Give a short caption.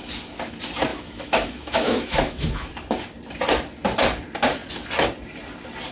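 Kitchen cookware clatter.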